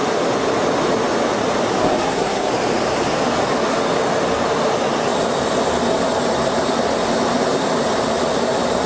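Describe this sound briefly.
Jet aircraft in flight: a steady, even rush of engine and airflow noise, as heard aboard an aircraft in the air.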